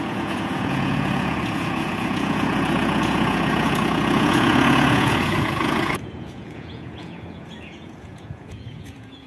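Armoured vehicle's engine running as it drives slowly past and turns, growing a little louder, then cut off suddenly about five and a half seconds in. What follows is a much quieter street background with a few faint ticks.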